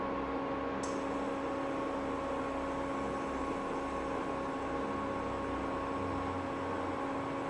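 Induction cooker heating an empty-sounding pan: a steady electrical hum with its cooling fan running. A faint high whine joins about a second in, as the heat is turned up.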